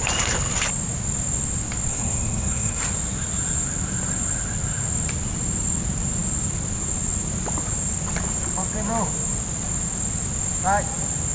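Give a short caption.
Steady, high-pitched chorus of insects over open rice fields, unchanging throughout.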